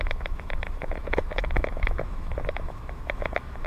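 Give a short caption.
Wind rumble on a helmet-mounted camera during a bicycle ride, with irregular clicking and rattling from the bike and mount as it rolls over the road.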